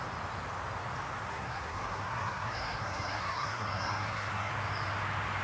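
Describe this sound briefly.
Woodland ambience: a steady outdoor hiss with a low background hum, and faint scattered bird chirps and short calls at several points.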